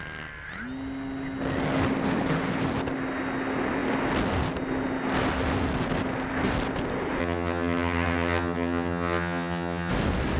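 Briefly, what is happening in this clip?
Onboard sound of a ParkZone Radian electric glider under power.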